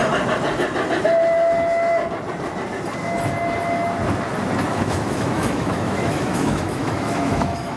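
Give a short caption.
Small children's ride-on train running on its track.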